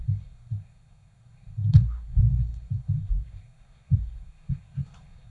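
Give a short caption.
Computer mouse being clicked and handled on a desk near the microphone.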